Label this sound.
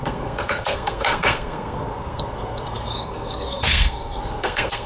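air rifle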